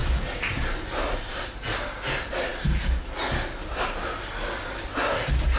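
Hard breathing and sharp exhales from exercise, with dull thuds of bare feet landing on a wooden floor every second or two as the knee drives and steps go on.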